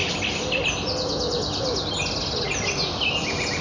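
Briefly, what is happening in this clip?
Several songbirds singing at once, with loud, varied phrases and rapid trills of repeated notes; a common nightingale is singing close by.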